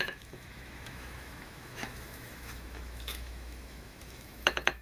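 Wooden spatula knocking and scraping on a metal baking tin and a china plate as crushed potatoes are dished up: a quick clatter of clicks at the start, a few faint taps, then another clatter near the end.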